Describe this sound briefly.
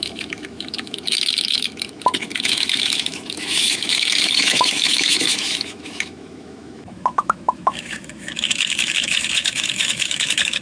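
Segmented plastic fidget toy being flexed, its joints clicking and rattling in bursts of rapid clicks.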